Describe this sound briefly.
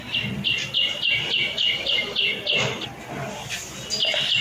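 A bird calling faintly.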